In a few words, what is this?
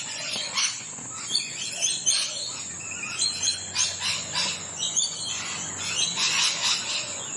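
parrot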